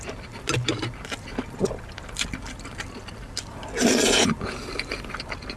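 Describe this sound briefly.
Eating sounds.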